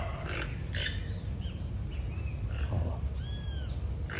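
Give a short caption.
Toucans calling: a run of short, harsh croaking calls, with a couple of high arching squawks.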